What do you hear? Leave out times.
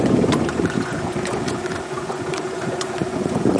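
Steady hum of a glass-bottom boat's motor running slowly.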